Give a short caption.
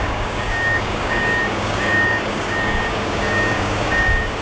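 Heavy diesel construction machinery running steadily.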